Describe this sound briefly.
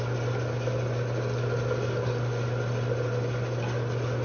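Steady low mechanical hum, with fainter scrubbing of a toothbrush on teeth.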